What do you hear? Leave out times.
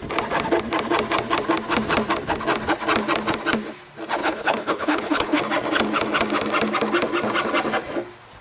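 A hand-held saw blade sawing through the top of a 55-gallon plastic barrel in quick back-and-forth strokes.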